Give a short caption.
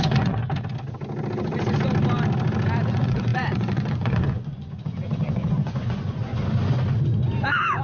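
Roller coaster train running on its track, heard from inside the car: a steady low rumble with wind on the microphone, and riders' voices and shouts over it.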